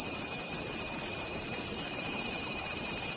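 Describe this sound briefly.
Cicada singing.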